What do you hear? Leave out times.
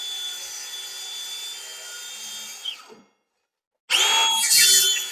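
Makita circular saw cutting aluminum hull plate in several runs, its motor whining up and winding down, with abrupt breaks between runs.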